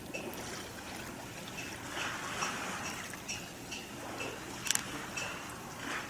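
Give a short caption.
Wind buffeting the microphone over the wash of waves at the shoreline, a steady noise with scattered sharp ticks.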